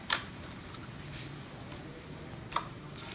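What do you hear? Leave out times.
Slime being stretched and squeezed by hand, giving about six sharp popping clicks at irregular intervals as trapped air bursts.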